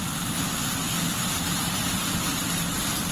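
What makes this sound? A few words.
combine harvester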